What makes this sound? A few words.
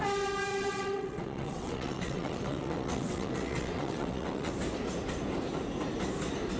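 subway train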